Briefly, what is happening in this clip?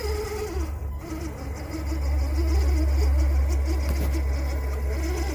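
Redcat Gen7 RC crawler's electric motor and drivetrain whining as it crawls over rocks and boards, the pitch rising and falling with the throttle.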